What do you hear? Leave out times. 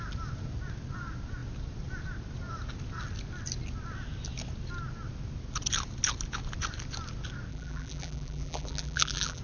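Crows cawing repeatedly, unhappy at the red fox at the food. In between come several short bursts of crisp crunching as the fox chews potato chips from a metal bowl close by; the crunching is the loudest sound.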